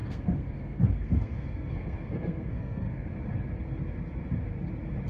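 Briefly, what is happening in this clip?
Running noise of a Class 91-hauled LNER train heard from inside a Mark 4 passenger coach: a steady low rumble of the wheels on the rails, with scattered sharp clicks and knocks.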